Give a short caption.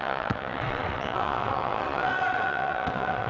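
Basketball scrimmage in a gym: balls bouncing on the hardwood floor under a steady mix of indistinct shouts from players and coaches, echoing around the hall.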